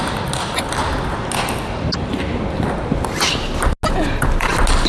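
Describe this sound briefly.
Table tennis ball clicking sharply and irregularly off bats and table.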